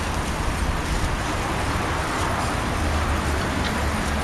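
Steady rolling noise of bicycles moving over asphalt in a group ride, heard from a moving bike, with a low wind rumble on the microphone.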